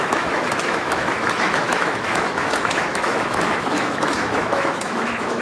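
Audience applauding: a dense patter of many hands clapping, easing slightly near the end.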